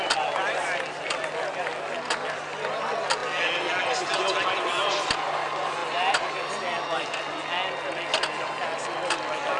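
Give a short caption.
Stadium crowd murmuring, with many overlapping voices and scattered hand claps.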